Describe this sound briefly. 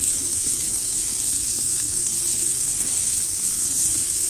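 Food frying on a hot stone over a wood fire.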